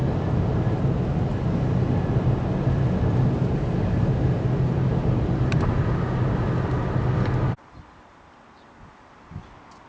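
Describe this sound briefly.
Steady cabin noise of a car driving at motorway speed, heard from inside the car as a loud, even low drone.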